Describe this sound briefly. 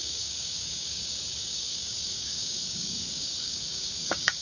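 Steady high-pitched drone of a summer insect chorus.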